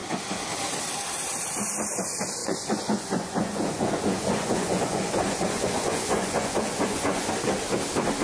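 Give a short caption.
Steam train passing close by.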